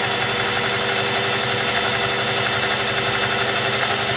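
Singer 401A Slant-O-Matic sewing machine running steadily, its motor and needle bar sewing a side-to-side domino combination stitch.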